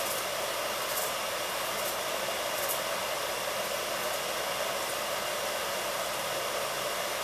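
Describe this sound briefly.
A steady rushing noise with scattered faint crackles from chicken livers frying in a pot over a gas burner.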